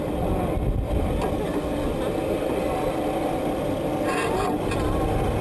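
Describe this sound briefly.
Wind rushing over the onboard camera microphone of a bungee-ball fairground ride as the capsule swings on its cords, a steady noise heavy in the lows.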